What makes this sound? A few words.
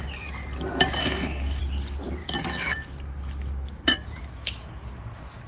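spoon stirring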